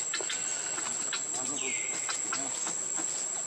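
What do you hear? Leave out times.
Steady high-pitched drone of insects, with several short, sharp sounds on top.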